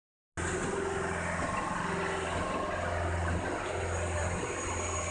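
An engine running steadily at constant speed with a deep hum, cutting in abruptly just under half a second in.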